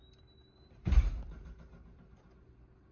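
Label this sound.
kittens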